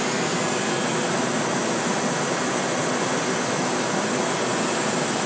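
Steady, even background hiss with no distinct machine sound or separate events.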